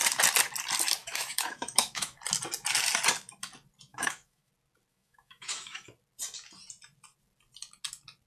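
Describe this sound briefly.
Handling trading card packs.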